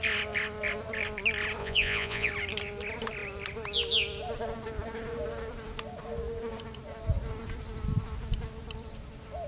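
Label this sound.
insect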